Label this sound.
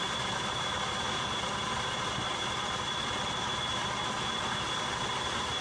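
lathe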